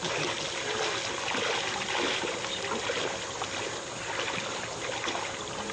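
Lake water gently sloshing and lapping, with small irregular splashes.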